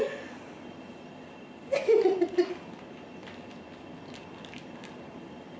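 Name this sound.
laughter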